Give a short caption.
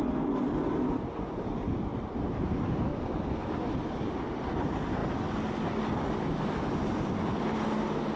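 Outboard-powered boats running through the inlet: a steady engine drone mixed with the rush of water and wind.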